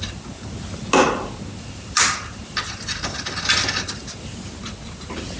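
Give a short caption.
A paintbrush tapping and clicking against a watercolour palette's wells and the paper, about six sharp small clicks spread through.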